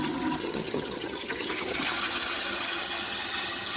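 Water being forced by air pressure out of a flexible-wall permeameter cell through a drain tube, running steadily; about two seconds in it gives way to a steady hiss of air blowing through the line as the cell empties of water.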